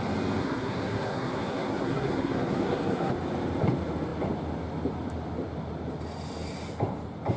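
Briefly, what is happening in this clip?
ScotRail Class 153 diesel multiple units passing at speed, with loud wheel-on-rail noise.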